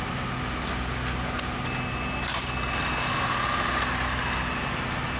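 An engine running steadily at idle, a low, even rumble with a regular pulse, broken by a single short, sharp clank about halfway through.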